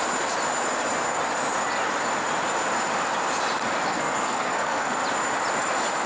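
A steady hiss with a thin, constant high whine over it, broken by a single sharp click about three seconds in.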